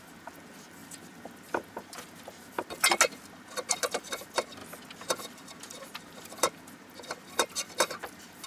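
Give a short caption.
Hands layering raw marinated pork slices and onion rings into a clay Römertopf.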